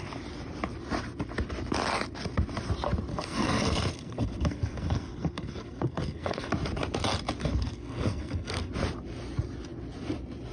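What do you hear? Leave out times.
A corrugated cardboard shipping box being opened by hand: irregular rustling, scraping and tearing of the flaps, with sharp crackles.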